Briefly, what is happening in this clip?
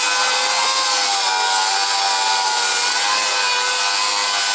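Small handheld disc sander running steadily while sanding a car's rocker panel, a slightly wavering whine over a bright sanding hiss.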